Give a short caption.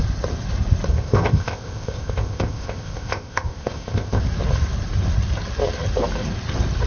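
Chopped onions and ginger-garlic paste frying in hot oil in a non-stick pot, sizzling and crackling as a silicone spatula stirs and scrapes them.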